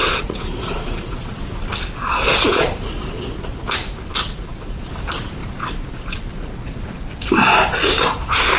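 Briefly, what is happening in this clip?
A person eating rice and chopped stir-fried green hot peppers from a bowl with chopsticks.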